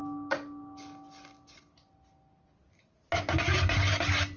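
Metal spoon clinking against a stainless steel bowl, which rings with a clear tone that dies away, with a second clink about half a second in. From about three seconds in, the spoon scrapes steadily as it stirs chili paste around the metal bowl.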